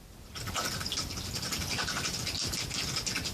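Close scratching and rustling with many fine rapid ticks, starting about half a second in: the handling of painting materials near the microphone.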